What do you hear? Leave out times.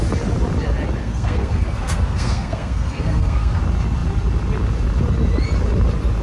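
Wind buffeting the microphone aboard a moving sightseeing boat, over a steady low rumble, with people talking faintly in the background.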